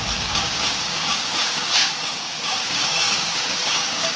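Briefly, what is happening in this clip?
TIG welding arc on an aluminium square tube.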